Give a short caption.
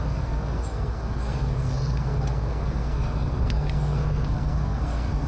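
A few sharp clicks and knocks as a camping gas stove on its canister is handled.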